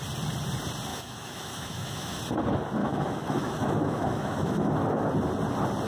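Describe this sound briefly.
Heavy thunderstorm downpour, rain pouring steadily.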